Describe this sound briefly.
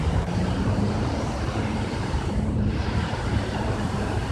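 Muddy floodwater pouring out of a dam's open spillway gates after the reservoir level rose: a loud, steady rush of water.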